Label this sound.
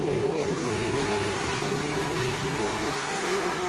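car engine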